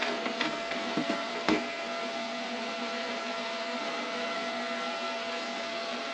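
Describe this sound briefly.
Steady whirring hum of an unseen machine.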